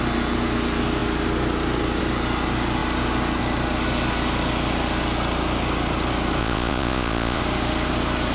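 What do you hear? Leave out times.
Little Wonder walk-behind push leaf blower's small petrol engine running steadily, mixed with two petrol backpack leaf blowers running at the same time, all blowing leaves.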